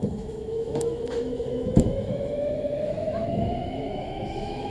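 Electric train (JR 5000 series coupled with 223 series) traction motors whining, the pitch rising steadily as the train picks up speed, over the rumble of running on the track. A few sharp clicks sound along the way, the loudest about two seconds in.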